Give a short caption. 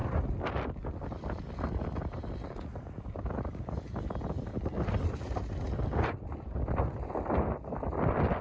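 Wind buffeting the microphone on a moving bicycle, over a low rumble of vehicles and machinery.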